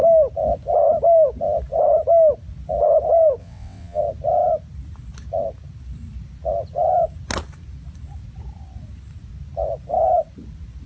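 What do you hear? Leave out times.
Spotted doves cooing: short, repeated coos in quick succession.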